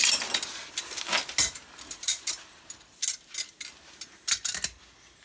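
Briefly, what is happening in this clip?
Irregular metallic clinks and clicks of a pipe wrench and threaded pipe fittings being handled during plumbing work on a well line.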